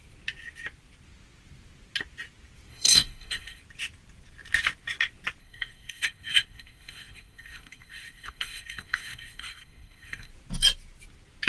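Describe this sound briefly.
A wooden screw-arm plane being handled and adjusted on a workbench: scattered knocks, clicks and scrapes of wood on wood.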